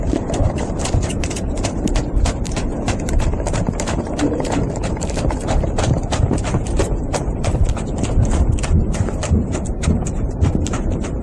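A young Belgian mule's hooves beating through snow at a brisk pace: a steady, quick run of muffled hoofbeats.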